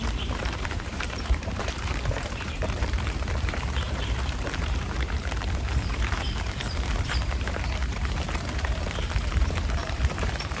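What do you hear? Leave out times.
Steady rain falling on the ground, with many small drop ticks scattered through it over a low steady rumble.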